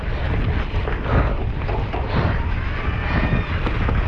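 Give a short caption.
Wind rushing over the microphone while a cyclocross bike is ridden, with a steady low rumble and scattered knocks and rattles from the bike.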